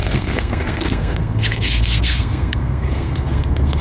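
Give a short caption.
Wood fire crackling in an adobe rocket stove, with scraping and knocking as a stuffed squash is worked into the fire opening on a stone slab. Scattered sharp clicks run over a low steady rumble.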